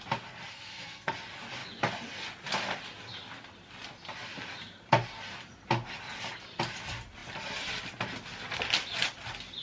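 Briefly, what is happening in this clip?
Self-adhesive contact film being stretched and smoothed onto a kitchen countertop by hand: irregular light taps and crackles of the plastic sheet, with stretches of soft rustling.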